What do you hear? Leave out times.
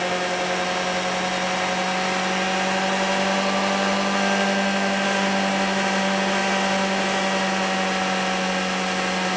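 Motorcycle engine running at steady revs under way, with wind and road rush.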